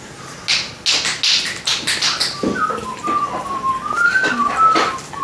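A few short scratchy strokes, then a person softly whistling a wandering tune of held notes, stepping up and down, from about two and a half seconds in.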